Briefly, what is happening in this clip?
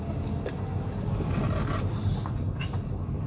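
Car engine running at low speed, heard from inside the cabin as a steady low rumble while the car creeps along a rough, potholed dirt road, with scattered light knocks and rattles.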